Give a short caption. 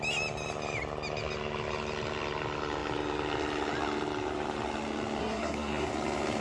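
Light single-rotor helicopter flying in low: a steady rotor and engine drone that grows gradually louder as it approaches.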